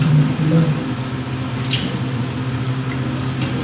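Wet squid being handled and cleaned by hand at a sink, with small drips and splashes of water and a few light ticks, over a steady low hum.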